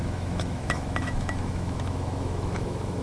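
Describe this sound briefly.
A steady low mechanical hum.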